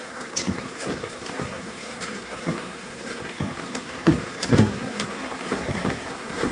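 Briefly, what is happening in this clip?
Tomato and minced-meat mixture simmering and bubbling in a nonstick frying pan while a metal potato masher is pushed into it, giving irregular wet thuds and squelches.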